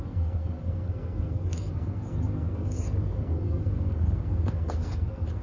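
Steady low hum in the background with light rustling of yarn being handled. About four and a half seconds in come two sharp clicks from a pair of scissors as they close in to snip the brown yarn.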